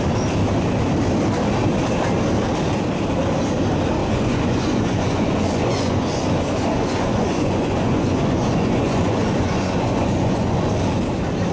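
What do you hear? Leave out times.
Covered hopper cars of a unit phosphate train rolling past at speed: a steady, loud rumble of steel wheels on rail with clickety-clack from the wheels.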